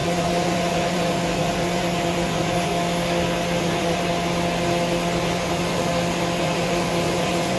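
Steady low hum, with a few fainter higher tones held above it and a faint hiss.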